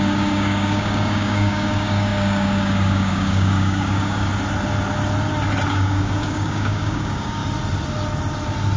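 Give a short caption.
Komatsu PC300 hydraulic excavator's six-cylinder diesel engine running steadily under working load as the machine digs and swings.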